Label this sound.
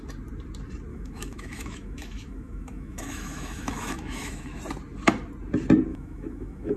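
packaging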